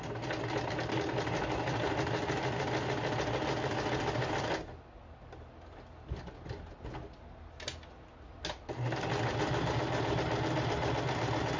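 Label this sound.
sewing machine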